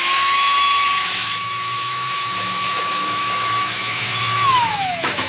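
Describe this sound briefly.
Electric grinder running on metal with a high whine and harsh grinding hiss.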